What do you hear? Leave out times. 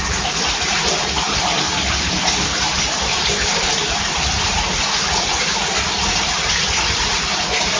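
Steady rushing noise like running water, even and unbroken throughout.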